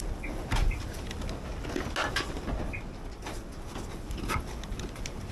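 A few scattered sharp clicks and taps from hands and a caulking gun working at a sheet-metal gutter, the loudest about two seconds in.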